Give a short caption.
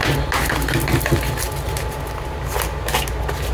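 Tarot deck being shuffled by hand.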